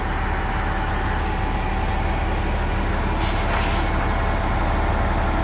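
Mitsubishi MG300 road grader's diesel engine running steadily, with two short hisses about three and a half and four seconds in.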